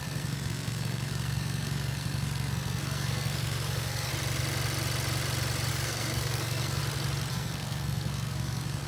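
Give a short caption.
2016 Volkswagen Golf R's turbocharged 2.0-litre four-cylinder, on an APR Stage 2 pop-and-crackle tune, idling steadily.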